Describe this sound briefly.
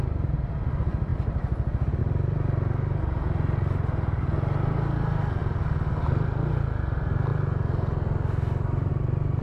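Motorcycle engine running steadily while under way, with a strong, even low rumble and a faintly wavering engine note.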